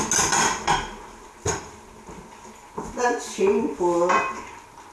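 Dishes and metal cutlery clattering as they are handled, a quick run of sharp clinks in the first second and one more clink shortly after.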